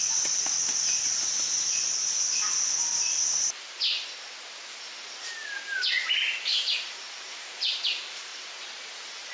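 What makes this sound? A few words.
birds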